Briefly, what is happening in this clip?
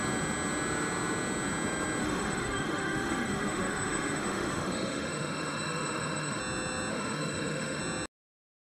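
Wind buffeting the microphone, with the electric glider's motor and propeller fading out after a hand launch.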